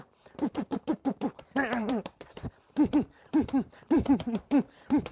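Rapid hand strikes on a leather wall bag, several sharp slaps a second, with short voiced grunts or exhalations in time with the blows.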